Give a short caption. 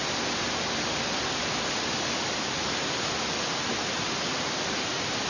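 Steady, even rushing noise at a constant level, with no breaks or distinct impacts.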